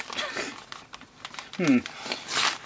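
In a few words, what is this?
packaging bag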